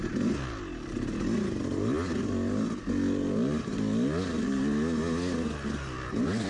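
Yamaha YZ250's two-stroke single-cylinder engine, freshly rebuilt top and bottom end, revving up and down again and again as the throttle is opened and closed on the trail, with quick wavering in pitch about four seconds in.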